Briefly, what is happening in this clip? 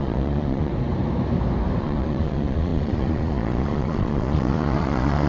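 Steady road traffic noise from cars passing on a city street, with a low rumble of wind on the microphone.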